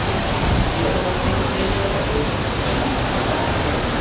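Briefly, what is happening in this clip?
Steady, even hiss at a constant, fairly loud level, with no distinct events.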